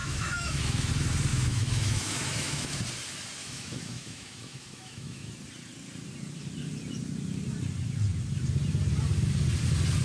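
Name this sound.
motor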